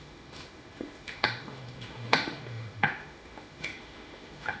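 Close-miked eating sounds: about seven sharp, wet smacks and clicks from mouths chewing rice and stewed chicken feet, the loudest a little over two seconds in.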